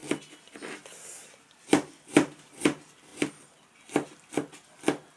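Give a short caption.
Kitchen knife slicing onion on a plastic cutting board.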